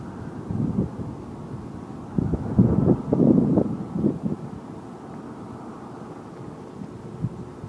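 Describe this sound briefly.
Wind buffeting the microphone.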